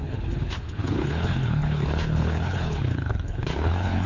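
Honda CRF110 pit bike's small single-cylinder four-stroke engine revving up and down several times as the bike drops into a concrete bowl and rides it.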